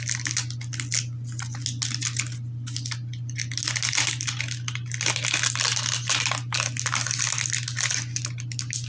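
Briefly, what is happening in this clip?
A Bakugan Battle Planet trading-card booster pack being crinkled and torn open by hand, in irregular bursts of crackling wrapper noise, over a steady low hum.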